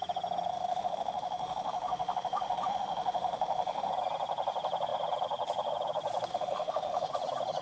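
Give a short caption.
Toad, given as the cane toad (Rhinella marina), calling with a long, rapid, low trill that runs on without a break. It is the advertisement call of a male at a breeding pond. A steady high-pitched buzz sounds behind it.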